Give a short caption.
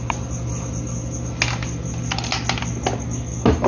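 Crickets chirping in a steady, continuous high trill over a low hum, with a handful of sharp clicks and knocks from plastic enclosures and feeding tongs being handled.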